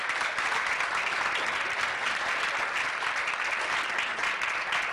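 Theatre audience applauding, a dense, steady clapping from many hands that holds at the same level throughout.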